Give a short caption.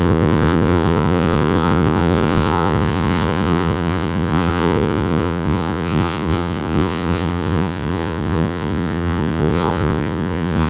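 Freight cars of a CN mixed freight train rolling past.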